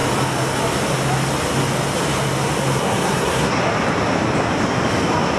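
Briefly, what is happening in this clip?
Steady background noise of a car assembly hall: a constant, even rushing sound with no distinct events.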